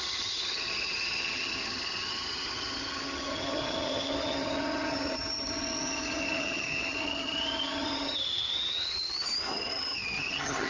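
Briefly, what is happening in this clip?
Router-table motor running while a drill-spun wooden arrow-shaft blank is fed through a jig against the router bit, the cutting making a high whine that rises and falls in pitch.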